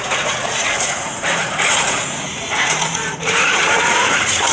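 Small electric drive motor and gears of a toy-grade Double E RC rock crawler running as it drives over rough concrete, with a sharp click about four and a half seconds in.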